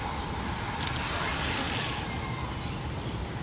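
Racing bicycles riding past close by, a hissing whir of tyres and freewheels that fades about one and a half seconds in, over a steady low rumble.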